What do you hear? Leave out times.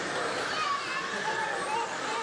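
Pack of radio-controlled dirt-oval race cars running laps together, their motors making a steady whine whose pitch rises and falls as the cars go through the corners.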